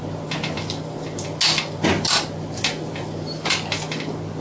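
A few sharp clicks and taps from handling the water purifier's plastic tubing and push-fit fittings, with two louder snaps about a second and a half and two seconds in, over a faint steady hum.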